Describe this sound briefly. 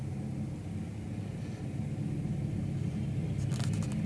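Motorcycle engines running low and steady on the street.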